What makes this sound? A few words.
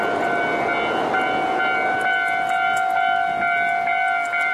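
level crossing alarm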